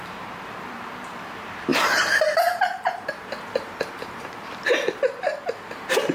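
A cat making a quick run of short, high-pitched calls mixed with clicks, starting about one and a half seconds in, as it paws at and bites a foxtail grass stem.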